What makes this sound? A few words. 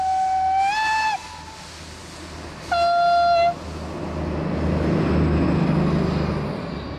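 train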